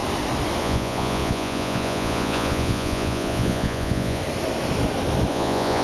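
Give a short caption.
Hurricane-force wind blowing hard and buffeting the microphone: a continuous heavy rush of noise with a deep, unsteady rumble underneath.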